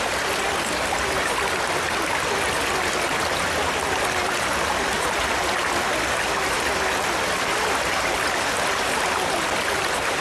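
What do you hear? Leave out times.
Steady, unbroken sound of running water.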